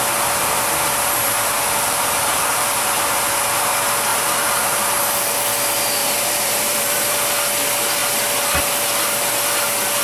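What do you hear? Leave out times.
Lego model steam engine with Walschaerts valve gear running on vacuum suction.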